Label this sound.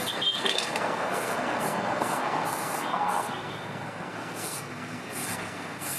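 spray can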